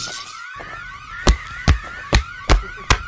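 An alarm siren wailing in quick repeated rising sweeps, about three a second. From about one and a half seconds in, six heavy thuds follow one another two or three a second, the loudest sounds here.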